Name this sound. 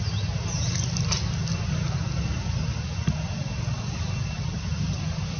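background noise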